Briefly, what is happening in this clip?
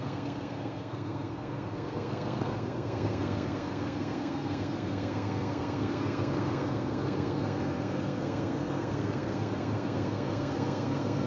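Motorcycle engines running at steady riding speed, a continuous drone with slight shifts in pitch.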